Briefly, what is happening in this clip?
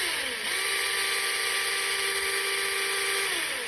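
Cordless electric mini chainsaw (START battery chainsaw) running its chain with no load.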